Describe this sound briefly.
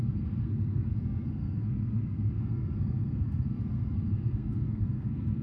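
Steady low rumble inside the cabin of a Boeing 777-300ER on approach with flaps extended: engine and airflow noise heard from a window seat behind the wing.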